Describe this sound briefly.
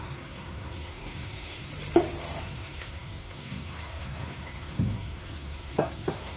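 Vada batter frying in hot oil in a black cheenachatti, giving a steady sizzle. A steel spoon clicks against the pan now and then.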